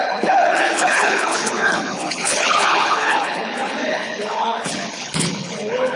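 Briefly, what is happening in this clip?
Players calling out and chattering in a large indoor hall, punctuated by sharp knocks of a futsal ball being kicked and struck on the court.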